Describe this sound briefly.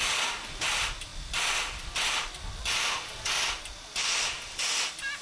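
C12 steam locomotive standing with its steam-driven air pump working.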